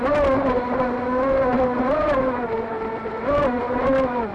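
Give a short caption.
Electric motor of a 38-inch radio-controlled boat whining as it runs, its pitch rising and falling as the throttle changes.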